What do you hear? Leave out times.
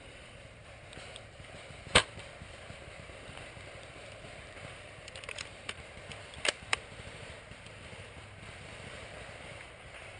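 Scattered airsoft gunfire.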